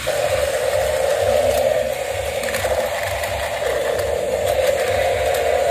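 Small electric motors of battery-powered toy cars running along a plastic toy track: a steady hum that starts a moment in and carries on throughout.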